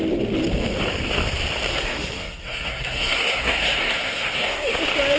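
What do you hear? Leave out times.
Skis sliding and scraping over packed snow while skiing downhill, with wind rushing over the camera microphone as a steady hiss and rumble.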